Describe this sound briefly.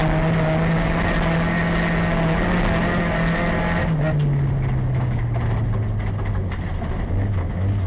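VW Golf Mk2 autocross car's engine heard loud from inside its cabin, running hard under racing load.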